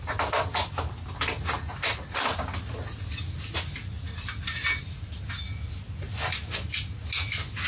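Scattered light clicks and knocks of a nickel-plated swing-arm desk lamp being handled and set down on a workbench mat, its metal arm and base tapping against the bench, over a faint low hum.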